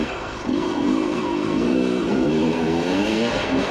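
Dirt bike engine being ridden, revving up and down as the throttle opens and closes, with a brief let-off about half a second in.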